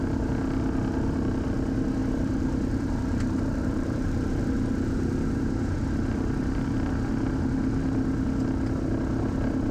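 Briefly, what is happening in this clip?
The Douglas DC-3's twin Pratt & Whitney radial engines running steadily at low power, a loud, even drone as the aircraft taxis. It is heard from inside the cockpit with the sliding side windows slightly open.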